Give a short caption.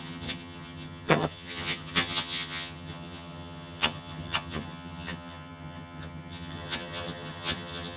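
HP LaserJet CP1025nw colour laser printer running as it prints a supplies status report.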